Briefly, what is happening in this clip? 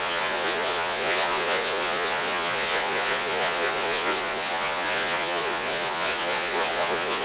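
Steady rush of running water, like a flowing stream, even throughout with no low rumble.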